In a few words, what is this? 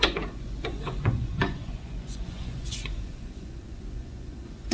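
clicks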